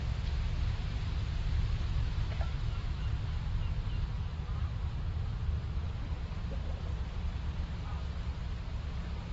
Kiel Canal Exit, Kiel, Deutschland - Kiel Canal Exit
Exit of the Kiel Canal in Kiel, a passing ship, wind, rustling leaves, small splashing waves, constant low frequency rumble from ship engines, a ship horn (@4:40), gulls, geese and some oystercatcher (@13:10) Binaural recording, Zoom F4 recorder, Soundman OKM II Klassik microphone with wind protection
Kiel, Germany, 24 May